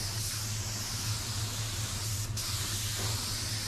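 Paint spray gun hissing steadily as it sprays base coat at about 15 psi, over a steady low hum from the paint booth's air system. The hiss breaks briefly about two and a half seconds in.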